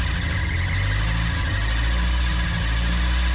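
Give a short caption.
OMC Cobra 3.0 L four-cylinder marine engine kicking in abruptly and running loudly and unevenly.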